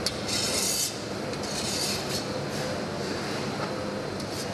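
Steady hum of commercial kitchen ventilation, with two short bursts of scraping and a few sharp clicks from utensils being worked against chocolate and the stainless-steel worktop.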